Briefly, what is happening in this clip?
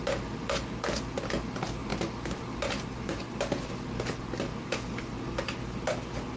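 Spoon and plastic food containers clicking and tapping as cooked cabbage greens are scooped from one container into another, over a steady low hum.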